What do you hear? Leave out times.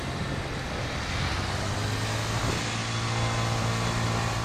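Scooter engine running steadily under way, heard from on board, with wind noise on the microphone. The engine note shifts in pitch a few times as the speed changes.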